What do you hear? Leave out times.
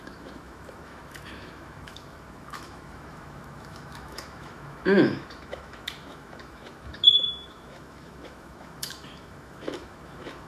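Close-up chewing and biting of food, including an asparagus spear, with many small wet mouth clicks.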